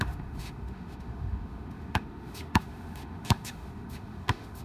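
A basketball being dribbled on an outdoor hard court: a handful of sharp, irregularly spaced bounces.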